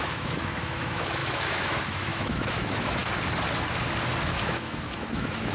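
Small waves washing in over a pebbly, shell-strewn shoreline, with wind buffeting the microphone; the sound eases a little about four and a half seconds in.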